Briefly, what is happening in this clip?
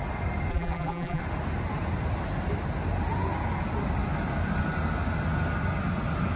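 Matterhorn Gotthard Bahn Deh 4/4 electric locomotive and its coaches rolling slowly past along the platform: a steady low rumble of the running gear.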